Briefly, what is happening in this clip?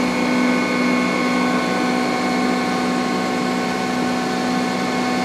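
Aerial ladder machinery of a 2012 Pierce Arrow XT tiller's 100-foot steel aerial running as the ladder is worked from the control levers: a steady mechanical hum with a slow pulsing.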